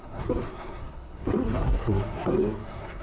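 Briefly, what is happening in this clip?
Footsteps and irregular knocks and rubbing as a person climbs down a companionway ladder into the empty cabin of a fibreglass sailing yacht.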